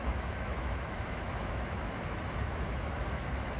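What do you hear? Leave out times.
Steady flight-deck noise of an airliner cruising at about 39,000 feet: a constant rush of air and engine drone, heaviest in the deep low end, with no change in level.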